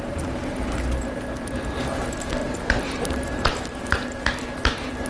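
About six sharp hand claps, unevenly spaced, beginning about halfway in, over a faint steady hum.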